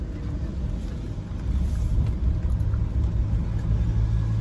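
Mahindra Thar driving on a narrow mountain road, heard from inside the cabin: steady engine and road rumble. It gets louder about two seconds in, and a steady engine hum comes up near the end.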